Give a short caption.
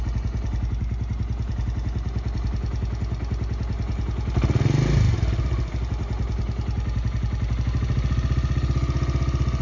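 Haojue HJ125 motorcycle's air-cooled single-cylinder engine idling steadily, heard up close.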